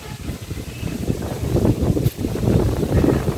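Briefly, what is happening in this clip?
Wind buffeting the microphone.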